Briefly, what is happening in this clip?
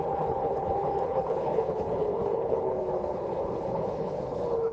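Xiaomi M365 electric scooter riding on a wet road. Its front hub motor whines in a pitch that follows the speed.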